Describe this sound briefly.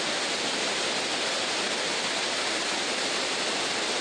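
Steady rushing of river water running over a riffle, an even hiss that does not change.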